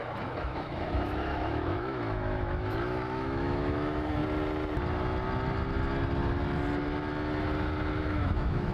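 Small motorcycle engine running under way. Its pitch dips and wavers about two and a half seconds in, then climbs slowly as the bike speeds up, with another step near the end. Wind rumbles steadily on the microphone.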